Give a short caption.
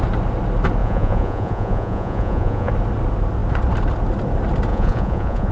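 Steady low rumble of engine and tyre noise heard from inside a car's cabin while cruising at about 50 mph.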